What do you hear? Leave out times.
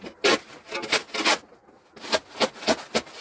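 Metal snow shovel scraping and scooping packed snow: runs of quick, sharp scrapes and crunches with short pauses between them.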